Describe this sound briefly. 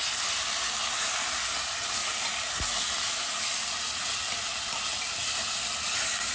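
Chunks of pork sizzling steadily as they sear in hot oil in a pot.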